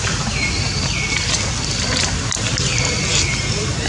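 Baby long-tailed macaque crying: about four short high-pitched squeals, each dropping in pitch and then holding briefly. A sharp click about halfway through is the loudest sound.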